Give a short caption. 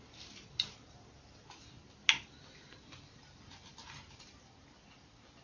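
Metal spoon clinking and scraping against a ceramic bowl while scooping curry: a few faint, sharp clicks.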